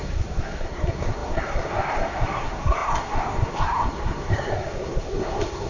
Wolfes howl howling Wolf Pack heulen
Pack, Wolf, Wolfsrudel, Wolves, howl, howling